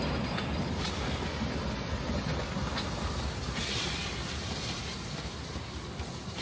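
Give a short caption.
Narrow-gauge steam train, an NGG 16 Garratt with an NA locomotive pushing at the rear, running past.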